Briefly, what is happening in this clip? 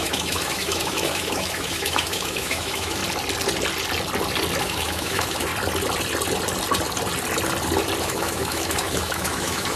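A Mother of Pearl bath bomb fizzing in bath water: a steady hiss of bursting bubbles, dotted with fine crackles.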